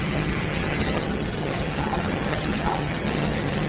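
Steady engine hum and road noise of a city bus under way, heard from the driver's seat inside the bus.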